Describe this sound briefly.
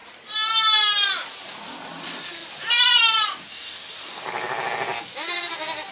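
Sheep, ewes and young lambs, bleating over and over: about a dozen short, quavering calls, most high-pitched and a few lower.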